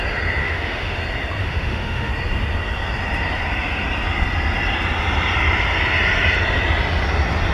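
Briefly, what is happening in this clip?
Hawker Hunter T7's Rolls-Royce Avon turbojet running on the runway with a high whine.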